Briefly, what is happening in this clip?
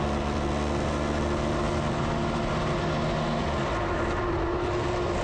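Motorcycle engine running at steady revs under wind noise, as heard while riding.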